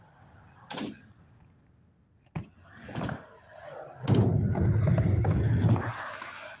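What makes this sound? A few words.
skateboard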